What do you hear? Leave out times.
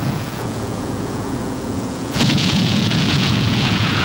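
Battleship's 14-inch main guns firing.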